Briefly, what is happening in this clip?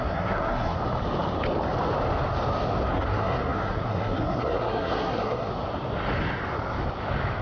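Steady rush of water and wind on a mouth-mounted action camera as a surfboard rides a breaking wave.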